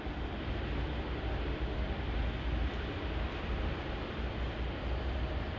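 Steady outdoor background noise: a fluctuating low rumble with a hiss above it, no distinct events.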